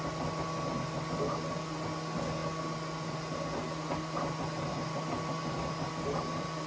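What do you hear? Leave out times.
Bambu Lab X1 Carbon 3D printer running a print while standing on rubber noise-cancelling feet: a steady hum of fans, with the motors whirring and fluttering underneath.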